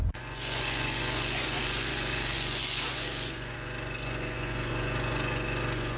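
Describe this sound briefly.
Pressure washer running: a steady pump hum with the hiss of the water spray on a car being snow-foamed and rinsed. The level jumps abruptly a few times.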